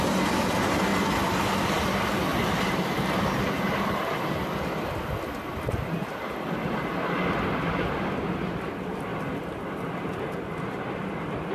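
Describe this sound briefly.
Double-stack intermodal freight train rolling past, its cars rumbling and wheels clattering over the rail joints.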